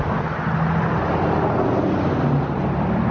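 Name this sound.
car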